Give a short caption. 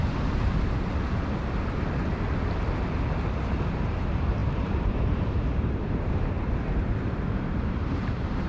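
Steady rush of small surf and churning water where waves run into the river-mouth channel, with wind noise on the microphone.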